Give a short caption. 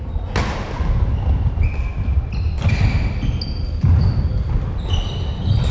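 Badminton rally on a wooden sports-hall floor.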